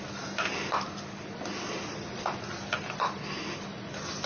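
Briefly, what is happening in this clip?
Hand mixing grated boiled potato and breadcrumbs in a bowl: scattered clicks and taps of hand and bangle against the bowl.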